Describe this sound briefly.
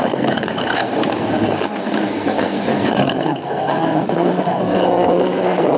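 Battery-powered Plarail toy train (Thomas the Tank Engine) running on plastic track: a steady whirring from its motor and gears, with frequent clicks as the wheels cross the track joints.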